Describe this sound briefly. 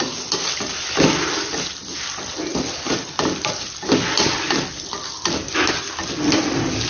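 Snail meat and coconut stir-frying in a pan: a utensil stirring and scraping with irregular light clicks over a sizzle as the sauce cooks down and dries.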